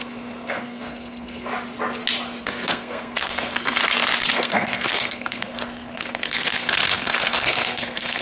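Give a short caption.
Plastic bag of shredded cheese crinkling in several irregular bursts as handfuls are pulled out and sprinkled over a bowl of beaten eggs. A faint steady hum runs underneath.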